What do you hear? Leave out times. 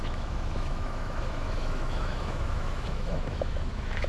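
Steady low outdoor background rumble with a few faint clicks.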